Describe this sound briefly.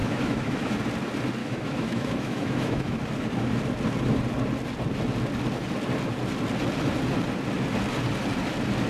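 Hurricane wind and heavy rain blowing across the microphone.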